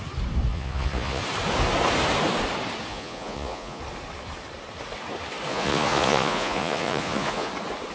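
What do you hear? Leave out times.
Sea waves washing on the shore, swelling and easing off several times, with wind buffeting the microphone.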